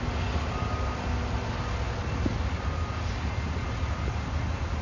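Steady low rumble of a Swingmaster Swingloader 181LTC rail loader's engine pulling a string of loaded ballast hopper cars past, the cars rolling on the rails, with a faint knock or two from the wheels.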